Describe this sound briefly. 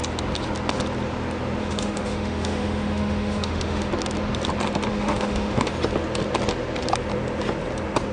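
A steady machine hum, with scattered small clicks and rubbing from the camera being handled against bare skin.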